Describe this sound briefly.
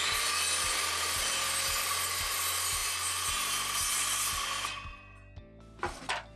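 Circular saw running and cutting a shallow 1 mm-deep groove into the wooden base of a sliding crosscut jig.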